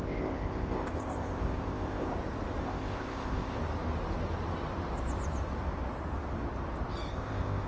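Steady low engine rumble of a vehicle running, with two short runs of faint, high, falling chirps.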